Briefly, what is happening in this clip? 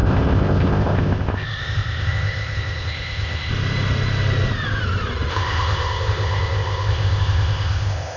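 Honda ST1300's V4 engine running while the motorcycle is ridden, a low steady drone with a whine that rises and falls in pitch with road speed.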